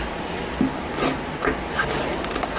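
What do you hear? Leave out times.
A kitchen knife slicing raw carrots on a wooden cutting board: short, irregularly spaced knocks as the blade cuts through and strikes the board.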